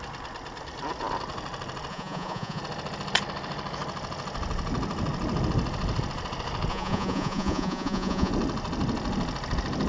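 A Mercury outboard motor idles steadily, with a single sharp click about three seconds in. About halfway through, a louder, uneven low rumble takes over.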